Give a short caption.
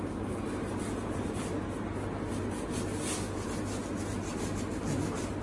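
Wide flat paintbrush scrubbing paint onto a large painting panel in many short, scratchy back-and-forth strokes, over a steady low hum.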